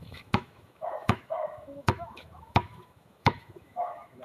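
A basketball being dribbled on a concrete court: five sharp bounces, about one every three-quarters of a second.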